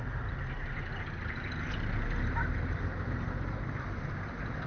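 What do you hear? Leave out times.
Street traffic with a motor vehicle engine running nearby.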